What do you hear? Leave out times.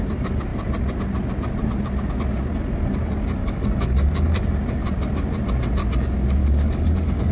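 Fine-tipped Pigma Micron pen hatching on drawing paper.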